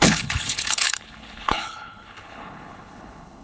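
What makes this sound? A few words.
rifle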